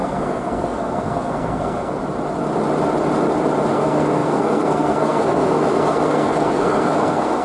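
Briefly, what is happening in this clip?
2M62U diesel locomotive's two-stroke V12 diesel engine idling steadily.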